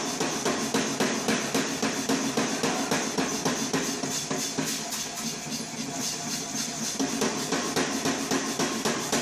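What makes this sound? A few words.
power hammer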